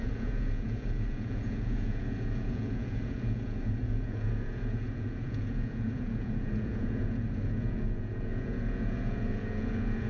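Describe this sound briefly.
Scion FR-S's 2.0-litre flat-four engine heard from inside the cabin at speed on a race track, its note rising and falling slowly with the throttle over a steady drone of road and wind noise.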